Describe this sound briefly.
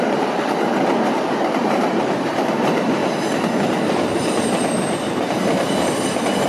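Keikyu 1000-series electric train running across a steel truss railway bridge: a steady rumble of wheels on rail, with high-pitched wheel squeal coming and going through much of the pass.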